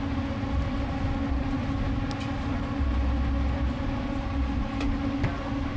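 A steady mechanical hum over uneven low rumbling, with a few sharp clicks.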